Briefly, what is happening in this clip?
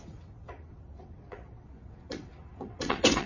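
Metal hand tools clicking and clattering against metal deep in an engine bay as a new motor mount is worked into line. There is a single click.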